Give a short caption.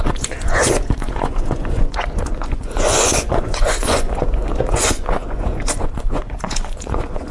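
Close-miked eating sounds: biting and chewing sauce-glazed braised pork, a steady run of sharp wet clicks with a few louder bites spread through.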